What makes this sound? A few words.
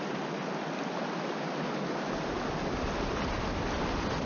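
river rapids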